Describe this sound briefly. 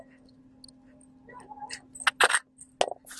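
Irregular clinks, clicks and scrapes of metal parts being handled as a ceiling fan is taken apart and its copper-wound stator is lifted out of the housing, with a faint steady hum underneath.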